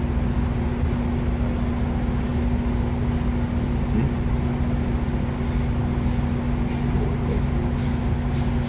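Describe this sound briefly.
Steady machine hum with a constant low tone, with a few faint clicks from a fillet knife working a pike fillet on a plastic cutting board.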